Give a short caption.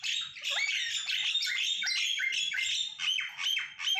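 Black-capped lory giving a rapid run of loud, harsh squawks and chattering whistles.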